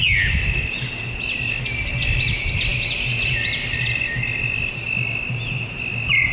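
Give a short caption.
Crickets trilling steadily at a high pitch.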